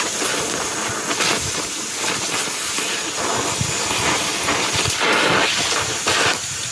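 Oxy-acetylene torch flame hissing steadily on steel, with a louder rush of hiss about five seconds in.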